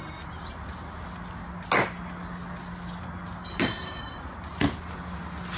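Three sharp chops of a machete blade striking cardboard boxes: one about one and a half seconds in, then two more a second apart near the end.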